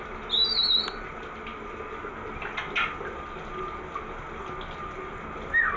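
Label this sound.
lorikeet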